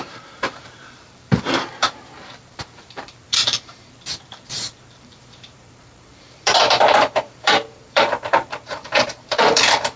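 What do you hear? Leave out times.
Hand ratchet wrench working a muffler mounting bolt loose on a Suzuki Hayabusa.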